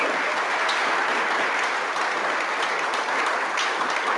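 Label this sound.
applause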